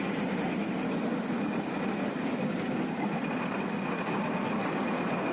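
Bus engine running, with cabin and road noise heard from inside the bus and a thin steady high whine over it.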